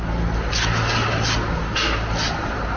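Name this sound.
knife chopping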